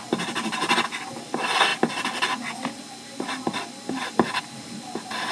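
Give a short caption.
Pencil scratching on paper in quick, irregular short strokes as a drawing is sketched.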